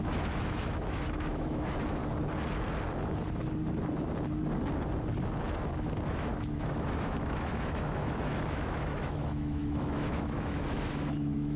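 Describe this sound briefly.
Jet ski engine running at speed, its note rising and falling a little with the throttle, under heavy wind noise on the microphone.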